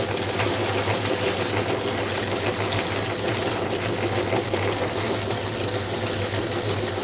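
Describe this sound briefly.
Electric meat grinder motor running steadily with a strong low hum.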